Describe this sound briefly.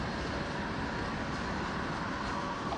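Freight train rolling past: steel wheels clacking over the rail joints.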